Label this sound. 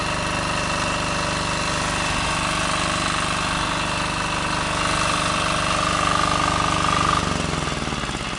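diesel generator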